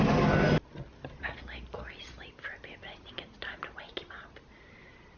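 Busy cafe hubbub with a steady low hum that cuts off suddenly about half a second in, followed by a woman whispering in a quiet room.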